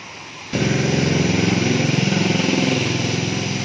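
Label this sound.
engine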